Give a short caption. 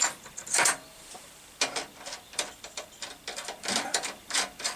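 Metal clicks and scrapes as an M10 collet is fitted and tightened by hand in the spindle of a Naerok mill/drill.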